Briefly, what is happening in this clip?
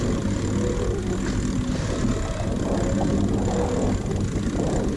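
Steady low rumble of wind buffeting an action camera's microphone on a sailing catamaran underway.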